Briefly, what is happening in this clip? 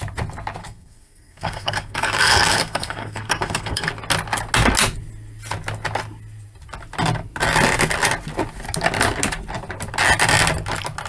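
Clear plastic blister tray crinkling and crackling with irregular clicks as an action figure is handled and worked free of it and its ties. The sound comes in bursts with short pauses.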